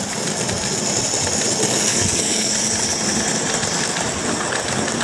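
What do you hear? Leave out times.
Model railway steam locomotive and its train of coaches running past close by.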